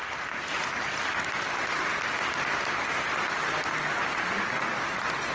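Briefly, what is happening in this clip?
A large audience applauding: many hands clapping at once, starting suddenly and holding steady.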